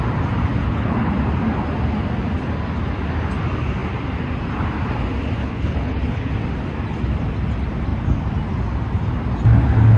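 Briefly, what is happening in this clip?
Golf driver striking a teed ball.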